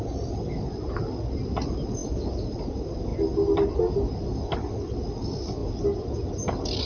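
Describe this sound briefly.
Steady high-pitched drone of crickets or other insects over a low, even outdoor rumble, with a few short bird chirps scattered through.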